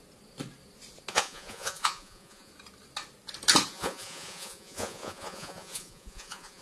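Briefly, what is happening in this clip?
Plastic Plarail toy train track pieces clacking and rattling together as they are lifted out of a cardboard box and stacked, with cardboard scraping. The clicks are irregular.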